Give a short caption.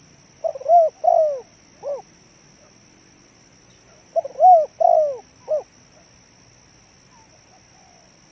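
Spotted dove cooing.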